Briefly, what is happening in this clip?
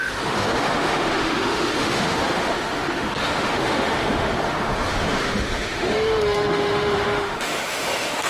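Small surf breaking and washing on a sandy beach, with wind on the microphone.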